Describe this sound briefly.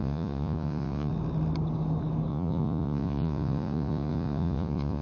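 A steady low engine drone, an idling motor with an even hum, runs throughout. A few faint clicks from a tabby cat chewing wet food out of a plastic tray sit on top of it.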